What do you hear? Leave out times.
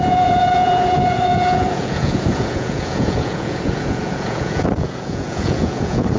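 Passenger train running fast, heard from an open coach window: a steady din of wheels clattering over the rails.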